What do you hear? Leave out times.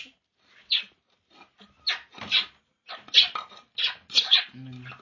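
Baby macaque crying.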